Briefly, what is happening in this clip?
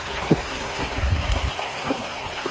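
A creek's water running steadily.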